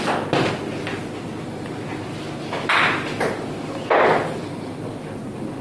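Ping-pong balls striking the table and paddle during serve practice: a few fading bounces right at the start, then two sharp pocks about two and a half and four seconds in, each with a short ringing tail.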